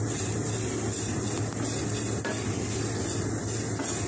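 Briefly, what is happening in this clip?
A spatula stirring and scraping soya chunk filling in a nonstick frying pan, with small knocks against the pan over a steady sizzle of frying. This dry, crackly frying sound during stirring is the sign that the filling is well fried and dried out.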